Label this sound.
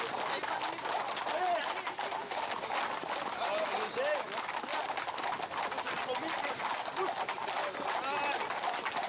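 horse hooves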